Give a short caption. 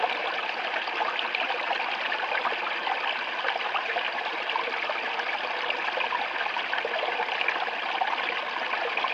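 Small shallow stream splashing and babbling steadily over a low rocky step.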